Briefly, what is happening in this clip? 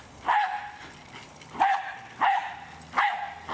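Jack Russell terrier barking at a remote-controlled toy car it is attacking: about eight sharp, single barks at uneven intervals.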